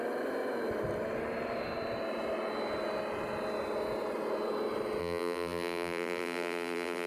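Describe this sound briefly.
RC model heavy truck.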